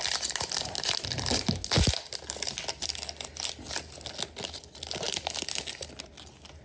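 Foil wrapper of a hockey card pack crinkling and being torn open by hand, with one loud crack about two seconds in. The crinkling dies away near the end.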